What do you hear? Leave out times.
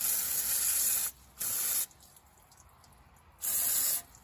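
Water spraying from a pistol-grip garden hose nozzle with a hose-end sprayer bottle, washing down an engine. It comes in bursts as the trigger is squeezed and let go.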